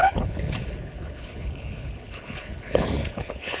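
Low wind rumble on a phone microphone carried on a moving bicycle, fading after the first second or two, with one short faint noise about three seconds in.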